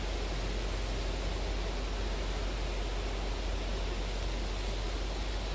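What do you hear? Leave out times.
Steady rush of breaking surf with heavy wind rumble on the microphone.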